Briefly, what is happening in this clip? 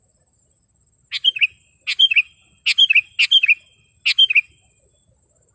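Sooty-headed bulbul calling.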